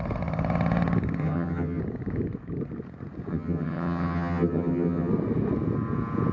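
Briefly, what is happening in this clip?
Heavy wind buffeting and rumbling on the microphone, over the droning engine and propeller of a radio-controlled DHC-2 Beaver scale model airplane.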